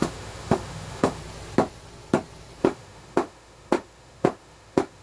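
Light knocks at a steady pace of about two a second as the plastic case of a Quantum Battery 1+ pack is tapped down, so that the new battery cell settles into the case under its own weight.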